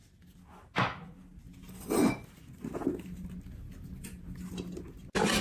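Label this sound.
mixer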